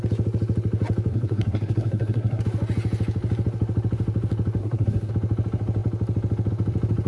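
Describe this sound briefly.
Small motorcycle engine running steadily at low revs on a rough, rocky trail, with knocks and rattles from the bike jolting over stones.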